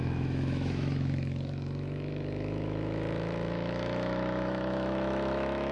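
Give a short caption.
Vintage Japanese vertical-twin motorcycle running under acceleration, its exhaust note climbing steadily in pitch.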